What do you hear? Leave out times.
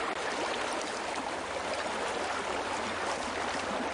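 Shallow river water rushing over rocks and small rapids.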